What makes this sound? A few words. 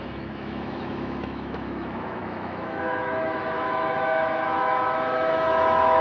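train horn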